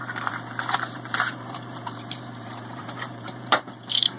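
Steady low hum with small clicks and rustles of plastic blister-pack toy packaging being handled, and one sharp click about three-quarters of the way through.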